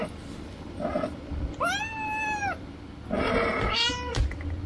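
Kitten meowing repeatedly in high, thin calls: a short one, a faint one, then a long call that rises and falls, and another near the end. A sharp click comes shortly after the last long call.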